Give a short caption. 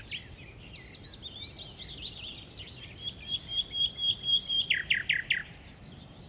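Songbirds singing, with several overlapping songs of quick chirps and trills.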